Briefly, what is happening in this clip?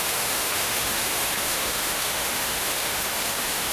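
Steady rainfall, a dense even patter of many raindrops.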